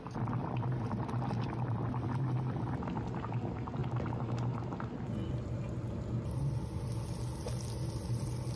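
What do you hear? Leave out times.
Water bubbling steadily, a dense, even churning sound.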